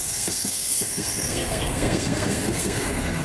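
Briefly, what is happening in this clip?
Carriages of the Overland passenger train running past close by, wheels on the rails clattering.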